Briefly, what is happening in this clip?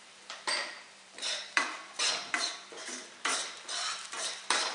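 Steel ladle scraping and stirring in a stainless steel frying pan as a sauce-coated onion, garlic and chilli mix sizzles in hot oil.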